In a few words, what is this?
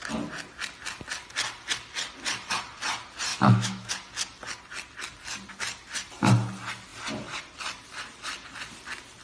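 scrubbing brush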